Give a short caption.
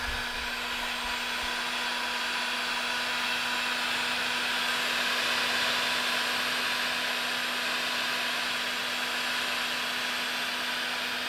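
Heat gun running, its fan blowing with a steady rushing hiss and a low hum.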